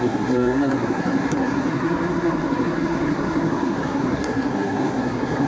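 Diesel engine of a Caterpillar backhoe idling steadily.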